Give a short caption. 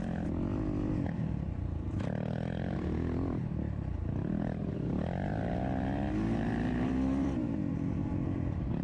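Honda Tornado dirt bike's single-cylinder four-stroke engine under hard riding, its pitch rising and dropping back again and again as the rider accelerates and shifts through the gears.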